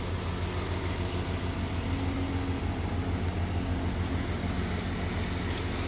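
Steady low rumble of wind buffeting the microphone, with no distinct events.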